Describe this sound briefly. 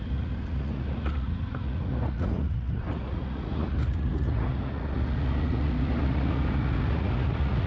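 Wind rushing over a helmet-mounted microphone, with a Kawasaki Ninja 400's parallel-twin engine running underneath at steady cruising speed in fourth gear.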